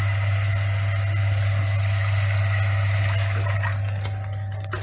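Cold milk hissing and sizzling as it pours into a hot pan of butter-and-flour roux and spills over onto the hob, a steady hiss over a low hum that fades away near the end.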